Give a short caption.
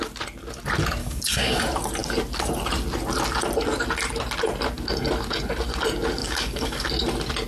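Close-miked chewing of glazed grilled octopus: a stream of wet smacks and small sticky clicks.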